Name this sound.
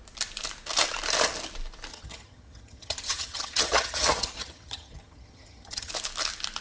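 foil wrapper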